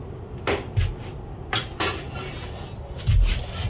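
Handling noises: several sharp clicks and knocks, the loudest about two seconds in, and a dull thump near the end.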